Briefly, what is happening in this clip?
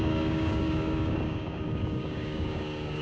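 Speedboat engine running at a steady high speed while towing an inflatable donut ride, over wind and the rush of the wake.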